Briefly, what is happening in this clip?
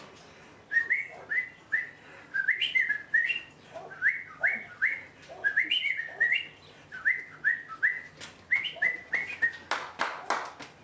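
Rhythmic whistling in short notes, each sliding quickly up in pitch, in phrases of a tune.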